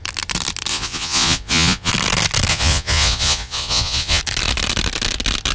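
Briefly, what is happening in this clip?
Velcro hook-and-loop strips being ripped close to the microphone: a continuous crackly tearing with brief breaks.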